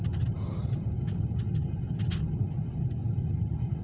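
Car cabin noise while driving slowly: a steady low rumble of engine and tyres, with a few faint clicks.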